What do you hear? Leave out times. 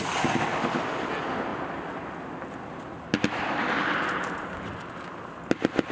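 M2 .50-calibre heavy machine gun firing short bursts.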